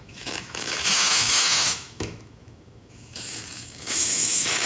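Aerosol can of carnival spray streamer (silly string) sprayed in two bursts of hissing: a short one about a second in, then a longer one from about three seconds in.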